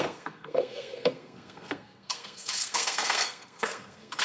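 Kitchen handling sounds as sugar is measured into a plastic tub of cut bananas: a metal measuring cup and the tub clink and knock several times, with about a second of rustling scrape midway.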